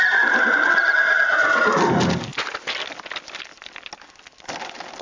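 A horse whinnying: one long neigh that starts high and falls in pitch, ending about two and a half seconds in. Faint scattered clicks follow.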